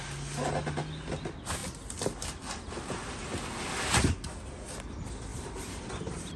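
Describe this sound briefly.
Scattered light clicks and knocks of objects being handled.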